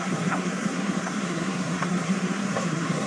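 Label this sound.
ticking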